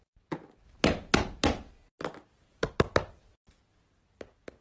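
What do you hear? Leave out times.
Hands slapping down hard on a paper mat, many sharp thuds in quick irregular clusters, some much louder than others.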